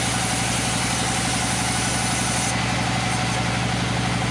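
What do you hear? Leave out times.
Sawmill band saw running with a steady low drone while a coconut-wood plank is fed through the blade. A high hiss of the cut comes and goes in stretches.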